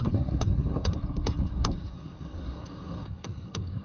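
Hammer tapping a screwdriver held against a 4WD's bare front wheel hub: a string of short, sharp metal taps at uneven intervals, about nine in all, with a pause in the middle. A low rumble runs underneath.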